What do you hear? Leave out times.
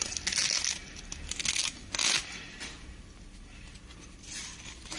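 Black fabric liner and orange steel frame of a folding utility wagon being handled by hand: a series of short rustling noises.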